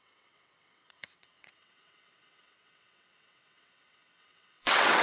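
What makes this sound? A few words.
shotgun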